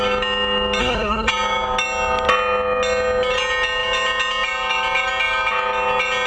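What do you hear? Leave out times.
A set of hanging church bells rung in the Russian manner, their clappers pulled by ropes, in a continuous festive peal of many overlapping strokes of bells at different pitches.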